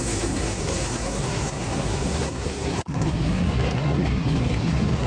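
Wind buffeting the phone's microphone outdoors: a steady rumbling hiss, with a brief dropout about three seconds in.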